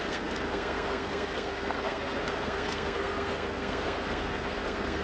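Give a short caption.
Steady drone of a large engine running, a constant hum with one steady mid-pitched tone through it, and a few faint knocks now and then.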